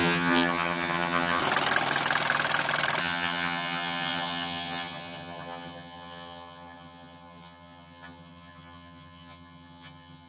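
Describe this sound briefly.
Mercedes-Benz OM601 four-cylinder diesel engine of a 200TD running cold at idle, with a loud steady diesel clatter.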